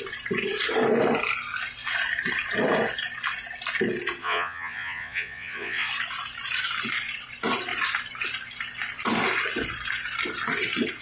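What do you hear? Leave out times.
Pork adobo sizzling in a hot wok.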